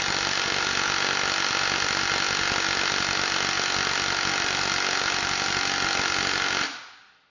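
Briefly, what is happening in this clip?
Milwaukee M18 Gen 2 cordless impact wrench hammering steadily on a bolt in a torque-test dyno, its baseline run with a standard socket.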